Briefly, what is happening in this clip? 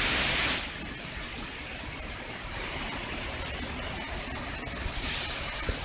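Shiraito Falls, a broad curtain of many thin cascades falling into a pool, rushing steadily and loudly up close.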